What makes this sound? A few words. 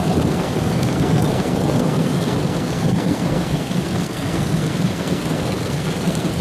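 thunder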